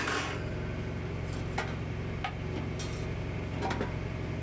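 Several sharp metallic clinks and knocks as the Traeger Ranger pellet grill's metal grate and inner plate are handled and lifted out, over the steady hum of a running generator.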